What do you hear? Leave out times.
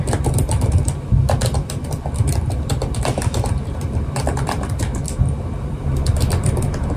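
Fingers typing on a laptop keyboard: a quick, irregular run of soft key clicks over a low steady room hum.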